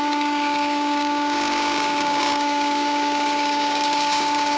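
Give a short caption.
Electric motor and propeller of a stock Nitroplanes Easy Hawk RC plane, picked up by its onboard audio transmitter.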